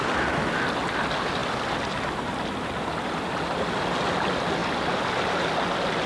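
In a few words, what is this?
outdoor ambience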